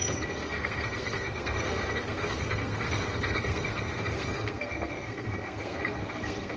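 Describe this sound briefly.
Horizontal milling machine running a toothed side-milling cutter through a metal dog-clutch blank, cutting the clutch's jaw slots: a steady machine drone with a high whine.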